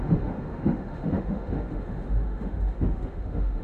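Oslo tram running along the track, heard from the driver's cab: a steady low rumble with irregular knocks and clatter from the wheels on the rails, and a faint high steady whine.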